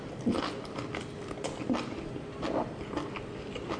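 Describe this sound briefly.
A person chewing and biting food close to the microphone: a string of small, irregular crunches and mouth clicks.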